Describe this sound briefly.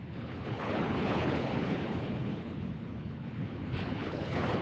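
Small ocean waves breaking and washing up a sandy beach.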